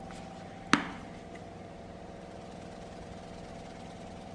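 An Old Bay seasoning tin shaken over a small glass dish, with one sharp knock about a second in, over a steady hum.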